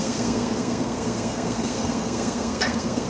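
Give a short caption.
Tongs clinking against the grate of a drum smoker as meat is turned, scattered sharp metal clicks over a steady background hum.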